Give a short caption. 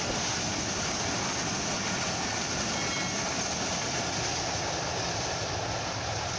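Pakistan Railways Awam Express passenger train rolling past, a steady rush of wheel-on-rail noise from its coaches.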